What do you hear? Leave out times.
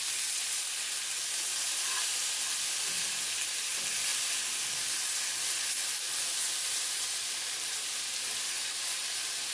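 Lemon slices sizzling in caramelized brown sugar in a nonstick frying pan, a steady high hiss, with a spoon now and then nudging and turning the slices.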